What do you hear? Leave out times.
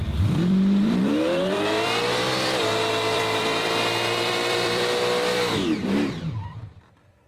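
Supercharged V8 of a Chevrolet Nova muscle car rumbling at low revs.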